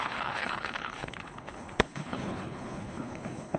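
Fireworks display: a rushing hiss as shells go up, a few scattered crackles, then one sharp loud bang about two seconds in and a smaller bang near the end.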